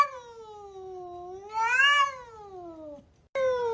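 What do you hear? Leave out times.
Domestic cats caterwauling at each other through a glass door: two long, drawn-out yowls. The first dips, rises and falls again in pitch.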